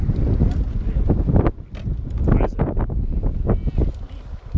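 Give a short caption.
Wind buffeting the microphone in a steady low rumble, with short indistinct bursts of voice breaking through now and then.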